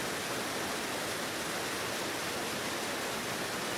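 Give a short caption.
Airbus A320-214's CFM56 turbofan engines heard from the ground on landing approach.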